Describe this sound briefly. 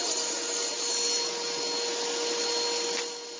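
Vacuum cleaner running steadily with a steady whine, its hose drawing dust out of a refrigerator's clogged condenser coils.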